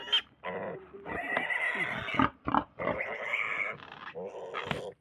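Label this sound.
pig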